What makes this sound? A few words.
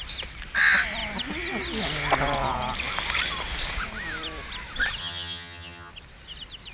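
chicken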